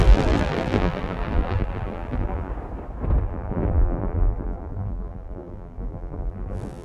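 A loud, deep rumble that starts suddenly and slowly dies away over several seconds, swelling a few times as it fades.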